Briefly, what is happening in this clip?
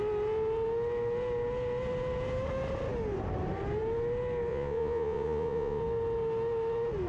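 600cc micro sprint's motorcycle engine at racing revs, heard from the cockpit.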